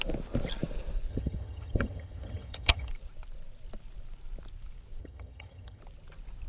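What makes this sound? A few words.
wind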